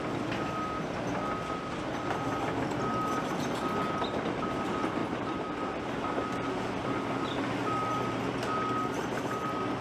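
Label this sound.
reversing alarm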